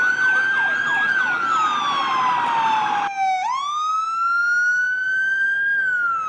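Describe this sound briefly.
Fire apparatus siren wailing loudly. Each cycle rises quickly in pitch.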